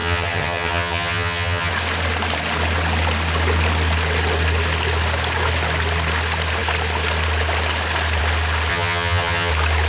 Paper Dome 紙教堂, Nantou County - Stream
Water sound
Zoom H2n MS+XY
Puli Township, 桃米巷52-12號, 24 March, 07:39